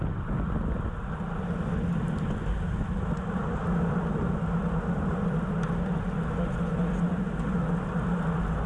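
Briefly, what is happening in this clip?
Steady wind noise and road rumble on a racing bicycle's onboard camera at about 26 mph.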